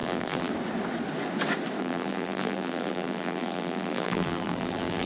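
A knife whittling a green wood stake: a few short, sharp scraping strokes, the loudest about four seconds in, over a steady low background hiss.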